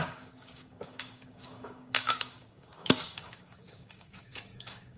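Scattered clicks and knocks of a propane cylinder and a flamethrower replica being handled on a stone countertop while the cylinder is fitted, the sharpest about two and three seconds in.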